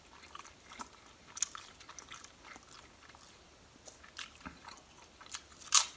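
Close-miked chewing of a sub sandwich: soft, scattered mouth clicks, with a louder bite into a piece of bread about five and a half seconds in.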